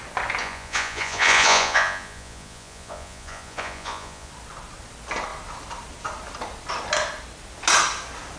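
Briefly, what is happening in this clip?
Knocks and metallic clatter from a hand tool worked against an office chair's parts.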